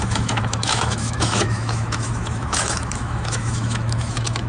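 A sheet of paper being torn and folded by hand: a run of short crinkles and rips, the loudest about a second in and again near the end.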